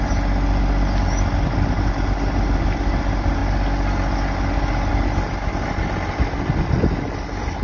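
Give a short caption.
John Deere 2025R compact tractor's three-cylinder diesel engine running steadily while the 260B backhoe's hydraulics swing and lower the boom and bucket.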